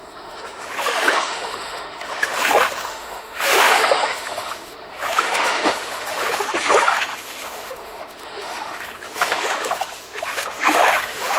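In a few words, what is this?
water lapping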